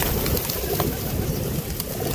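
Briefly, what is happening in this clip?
A flock of feral pigeons cooing steadily as they feed, with many small clicks from beaks pecking seed off concrete.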